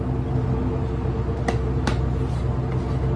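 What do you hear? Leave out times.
A steady low hum with a few light clicks and taps from a glass mug being handled close to the microphone.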